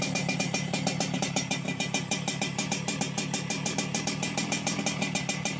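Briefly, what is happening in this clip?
Yamaha RX-King's two-stroke single-cylinder engine idling steadily through an aftermarket underbelly racing exhaust.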